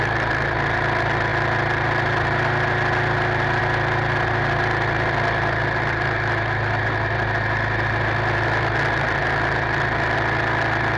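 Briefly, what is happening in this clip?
2019 Suzuki V-Strom 650's V-twin engine running at a steady cruise, heard up close from the front crash bar, with no revving up or down.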